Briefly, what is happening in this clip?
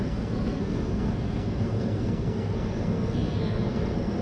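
Rushing, churning water around a round river-rapids raft, with wind on the microphone, running steadily throughout.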